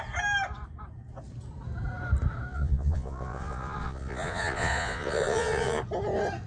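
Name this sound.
rooster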